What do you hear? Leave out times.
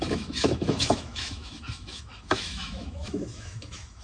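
Wooden rolling pin working dough on a wooden board: irregular rubbing with light wood-on-wood knocks.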